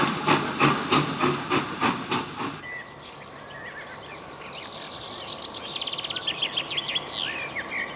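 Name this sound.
steam locomotive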